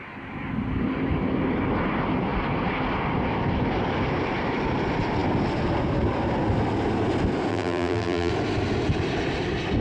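An airliner's engines passing close by: the roar swells about half a second in, stays loud, and its tone falls in pitch near the end as the aircraft goes past.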